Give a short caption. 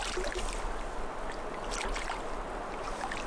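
Water splashing as a small hooked brown trout thrashes at the surface of shallow water while it is brought in: a series of short, sharp splashes.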